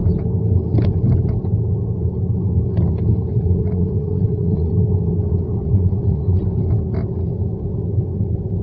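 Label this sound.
car engine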